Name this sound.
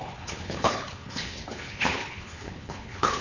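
pickleball paddle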